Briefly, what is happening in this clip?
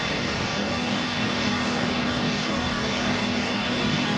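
Steady machine-shop drone: heavy industrial machinery running with a constant low hum and a few faint, steady high tones.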